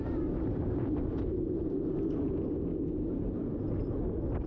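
Wind rushing over the microphone and the steady rumble of a Premier Rides multi-launch steel roller coaster train running on its track, with a few faint clicks.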